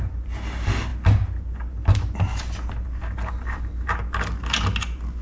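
Irregular clicks and knocks of a small driver and hands working on a 1990s Ford plastic gauge cluster housing as its bolts are taken out, with a sharper knock about a second in and a louder cluster of clicks near the end. A steady low hum runs underneath.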